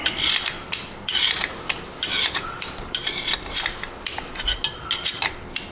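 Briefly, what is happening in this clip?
Steel spanner wrench clicking and scraping against the threaded spring-perch collar of a Tein Flex Z coilover as the collar is worked round in short strokes.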